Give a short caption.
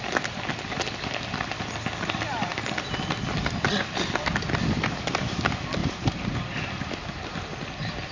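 Footsteps of marathon runners, many running shoes slapping the road in a quick uneven patter, with voices in the background.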